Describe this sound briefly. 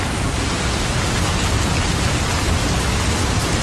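Steady rain falling on grass and ground: an even, dense patter with no let-up.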